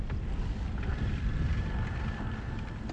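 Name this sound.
wind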